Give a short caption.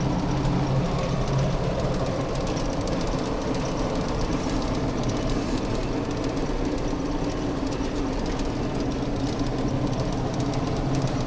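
Fortschritt E 514 combine harvester heard from inside its cab while harvesting grain: the engine and threshing machinery run with a steady drone and a constant rattle.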